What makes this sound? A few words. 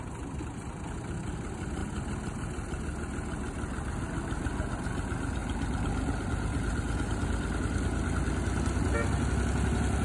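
tractor engine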